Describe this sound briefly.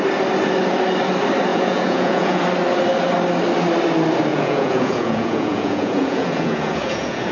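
Soviet-built Class 81 (Metrowagonmash) metro train pulling into the station and slowing to a stop: a whine that falls steadily in pitch as it decelerates, over the rumble of wheels on the rails.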